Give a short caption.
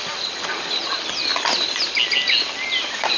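African wild dogs (painted wolves) feeding on a carcass: scattered sharp cracks and snaps of meat and bone being torn, loudest a few times, over high short falling chirps and a steady high pulsing note.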